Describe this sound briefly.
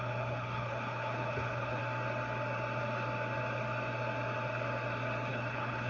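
Board preheater switched on.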